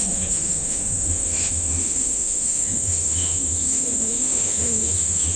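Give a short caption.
Steady high-pitched drone of insects, with bird chirps.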